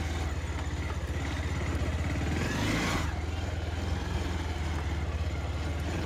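Motorcycle engine running steadily at low speed, pulsing evenly, with a brief rush of noise about two and a half seconds in.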